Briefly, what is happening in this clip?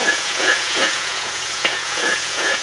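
Chopped vegetables sizzling in hot oil in a steel wok while a spatula stirs and scrapes them.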